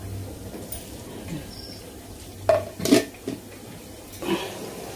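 Stainless steel clinking and knocking: a steel plate set down over a steel bowl, with two sharp clanks about three seconds in, the louder one ringing briefly, and a softer knock a little later.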